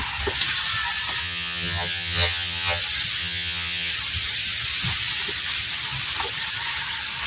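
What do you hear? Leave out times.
Steady outdoor background hiss with a low rumble and a few faint scattered taps.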